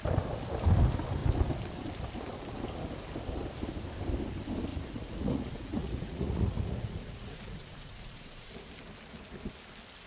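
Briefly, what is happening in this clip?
Rain falling steadily.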